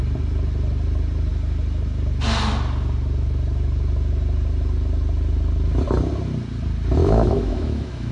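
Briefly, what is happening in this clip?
2016 Audi A3 engine through a 2¾-inch cat-back straight-pipe exhaust with 3-inch Magnaflow tips.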